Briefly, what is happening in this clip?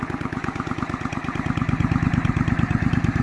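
A 1993 Suzuki Intruder 800's V-twin engine starts and settles into a steady idle, which runs louder for a stretch before easing back.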